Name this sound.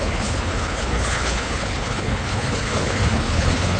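traffic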